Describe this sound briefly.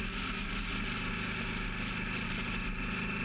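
Motorcycle engine running steadily at freeway speed over wind and road noise.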